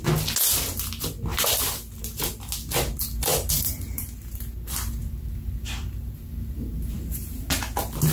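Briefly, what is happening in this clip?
Glossy clear slime being pressed flat, kneaded and stretched by hand, giving irregular wet squishes and sharp pops.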